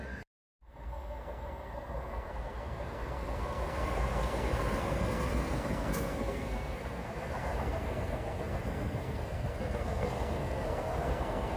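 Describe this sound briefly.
A train's cars passing close by, wheels running steadily on the rails.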